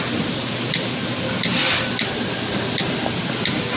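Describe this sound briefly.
iPhone on-screen keyboard key clicks as a password is typed.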